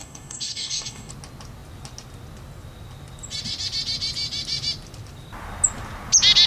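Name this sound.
chickadee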